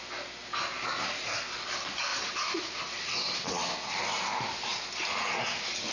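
Two dogs play-wrestling, growling and yipping in irregular bursts.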